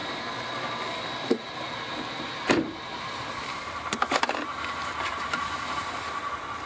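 Car door shutting with a heavy thump, after a lighter knock. About four seconds in comes a quick run of clicks, and then the car's engine settles into a low, steady idle.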